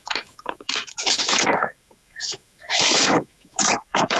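Sheets of paper being handled and shuffled: a string of short rustles and crinkles, the longest a little past two and a half seconds in.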